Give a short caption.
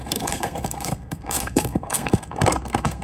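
Clear plastic blister packaging being handled and cut open with scissors: irregular crinkles, clicks and scrapes.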